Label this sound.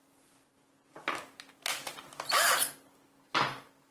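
hand tools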